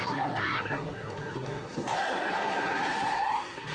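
A vehicle's tyres squeal in one long skid lasting about a second and a half, after a siren wails in quick rises and falls over a low engine hum.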